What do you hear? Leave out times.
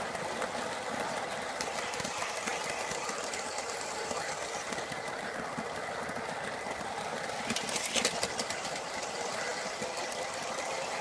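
O gauge tinplate model train, double-headed by two ACE Trains Britannia locomotives, running steadily with a constant electric-motor whine and the rattle of wheels on tinplate track. There are a few sharp clicks as the train crosses rail joints and points.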